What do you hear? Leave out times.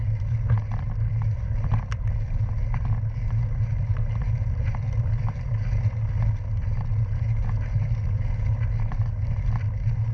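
Bicycle rolling along a gravel road: a steady low rumble of tyres on loose gravel mixed with wind on the microphone.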